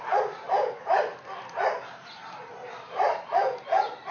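Dog barking in short, quick barks, about nine in all, with a pause of about a second in the middle.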